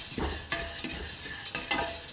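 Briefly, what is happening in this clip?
A spatula stirring and scraping beaten rice flakes (poha) around a metal pan as they fry, with many irregular scrapes and clicks against the pan over a steady sizzle.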